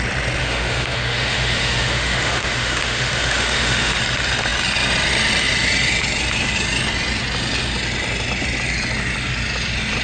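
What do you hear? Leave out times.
Motorized Trackmaster toy train whirring along plastic track, its small electric motor and gears giving a steady whine with scattered clicks from the wheels on the track.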